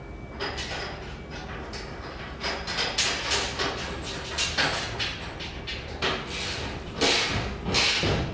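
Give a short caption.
Sharp metallic clinks and knocks of steel bolts being handled and pushed through a coated mild-steel roof cross member.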